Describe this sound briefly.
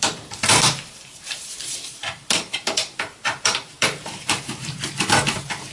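A Phillips screwdriver and gloved hands working on the rear system fan inside a metal desktop PC case: irregular clicks, taps and knocks as the fan's screws are backed out and the fan is handled.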